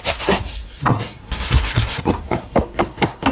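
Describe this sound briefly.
A bristle brush scrubbing and rubbing a shoe, heard as a run of short cleaning clips.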